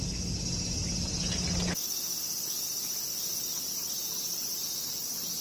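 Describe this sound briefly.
Steady high-pitched chorus of insects chirring.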